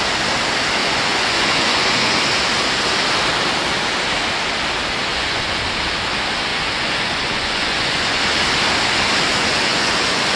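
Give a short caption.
Surf breaking and washing up a sandy beach.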